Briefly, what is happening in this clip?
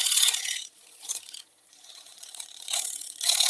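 Scroll saw blade cutting thin wood along a pattern line.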